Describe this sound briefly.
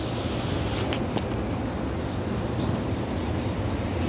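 Steady low rumble of road traffic, with a few faint clicks.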